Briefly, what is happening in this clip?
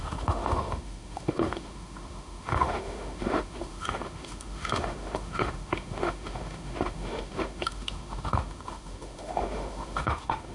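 Biting and chewing a wet chunk of edible clay: irregular wet crunches and crackles.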